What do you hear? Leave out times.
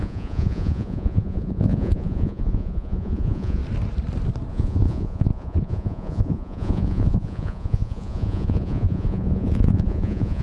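Wind buffeting the microphone over the low rumble of a slowly moving vehicle.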